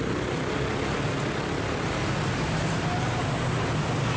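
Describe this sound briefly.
Busy city road traffic: motorcycle and car engines running and passing steadily.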